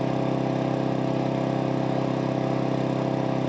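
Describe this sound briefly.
Small single-cylinder push lawn mower engine, fuelled with off-road diesel, running steadily at a constant speed.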